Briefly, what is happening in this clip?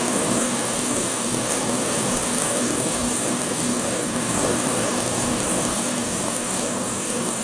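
Industrial ultrasonic gun-cleaning tank (Infante S30) running a cleaning cycle, its cleaning solution cavitating around the gun parts in the basket.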